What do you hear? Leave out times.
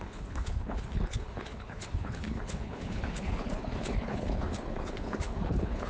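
Running footsteps on asphalt, a quick even beat of steps heard through the phone's microphone carried by the runner.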